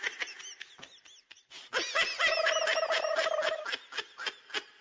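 High-pitched giggling laughter in quick bursts. It dips about a second in, comes back loudest around two seconds in with one long held note, and fades near the end.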